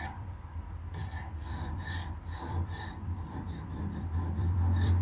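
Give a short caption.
Soft, irregular rubbing and handling noises from hands working a guided knife-sharpening jig, mixed with breathing close to the microphone. A steady low hum runs underneath.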